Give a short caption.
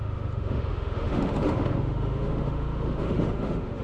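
Drone motors and propellers buzzing over a low rumble.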